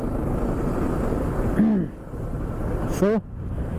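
Steady rush of wind and road noise on the microphone of a moving motorcycle, heaviest in the first two seconds. A short vocal sound about two seconds in and a spoken word near the end.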